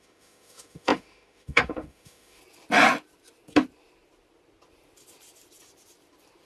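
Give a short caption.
Wooden walking stick handled and rubbed by gloved hands on a tabletop.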